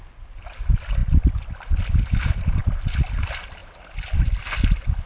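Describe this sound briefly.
Feet wading through shallow muddy water, a series of splashing steps, with wind buffeting the microphone.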